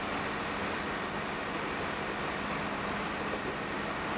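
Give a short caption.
Fire truck engine running steadily at constant speed: a steady hum under an even rush of noise.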